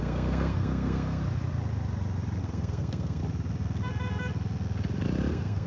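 Scooter engine running at low speed as the scooter slows to a stop, with a steady low putter of firing pulses. A brief horn beep sounds about four seconds in.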